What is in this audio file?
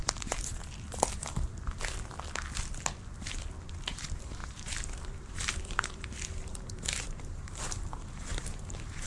Footsteps sand and marble
Footsteps in ground exterior and marble in interior.
footsteps, walking, walk, crunch, steps, gravel, footstep, step, interior, pasos, foley, grava, arena, tierra, sand, feet, marmol, foot